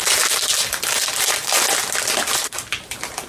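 Small candy packet crinkling as it is handled and opened, a busy run of crackles loudest about one and a half seconds in that dies down near the end.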